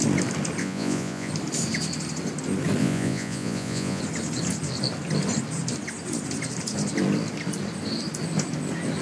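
A swarm of hummingbirds at a nectar feeder: the low hum of many wingbeats with frequent high, rapid chip notes and squeaky chatter, a brief louder burst of squeaking at the very start.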